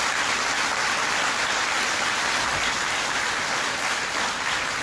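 Audience applauding, a steady dense clapping that slowly dies away near the end.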